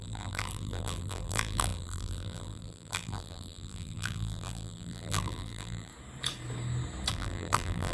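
Close-up chewing and mouth smacking on a mouthful of fish and rice, with irregular wet clicks a few times each second, over a low steady hum.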